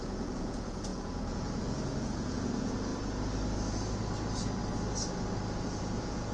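Minibus engine and road noise heard from inside the cabin while driving, a steady low drone with a few short high clicks.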